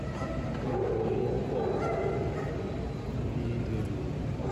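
A dog barking in the ring, in one bout about half a second in and another near the end, over the steady crowd noise of a large indoor hall.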